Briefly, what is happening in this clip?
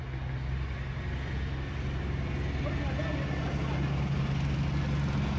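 Road traffic.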